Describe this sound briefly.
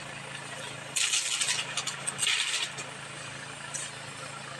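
Small engine of a motorised power sprayer running steadily, with the hiss of the long spray lance misting liquid up into a durian tree.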